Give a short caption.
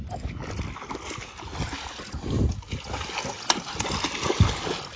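Water splashing and trickling, with a few sharp knocks scattered through it.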